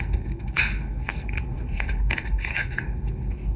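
Glock 43X pistol being reassembled by hand: the steel slide rubbing and clicking as it is worked back onto the polymer frame's rails, in faint scattered clicks and short scrapes, with one sharper click about half a second in.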